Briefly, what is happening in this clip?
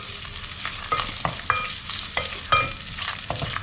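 Sliced onions sizzling in hot oil in an amber glass pot, stirred with a wooden spatula that knocks and scrapes against the glass in many sharp clicks.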